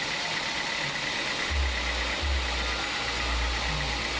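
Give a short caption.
Home-built vertical band sawmill running, its blade sawing lengthwise through a teak beam on the carriage: a steady mechanical noise.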